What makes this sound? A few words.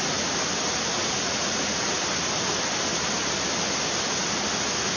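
flowing water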